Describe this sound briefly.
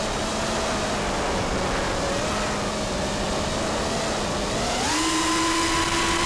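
The brushless motors and 5-inch three-blade propellers of a small FPV quadcopter (Racerstar 2205 2300KV motors) hum steadily over airflow noise, with the pitch wavering slightly.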